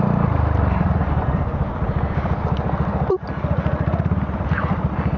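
Honda Grom minibike's small single-cylinder engine running at low speed with a fast, even putter as it rolls across rough ground, with a brief knock about three seconds in.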